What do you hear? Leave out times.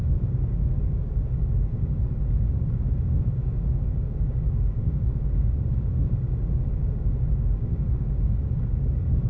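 Steady low rumble of a car driving, its road and engine noise heard from inside the cabin.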